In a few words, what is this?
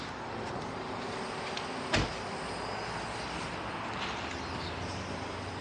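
traffic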